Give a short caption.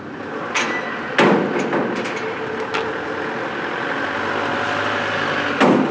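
Heavy metal double gate clanking and banging as it is opened.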